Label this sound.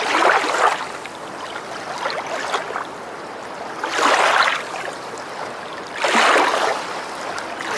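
waves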